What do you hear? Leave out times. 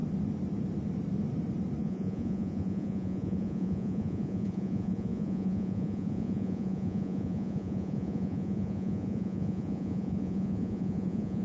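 Cabin noise inside an Embraer ERJ-145LR regional jet on approach: the rear-mounted Rolls-Royce AE 3007 turbofans and the airflow make a steady, low, even rumble with no change in pitch.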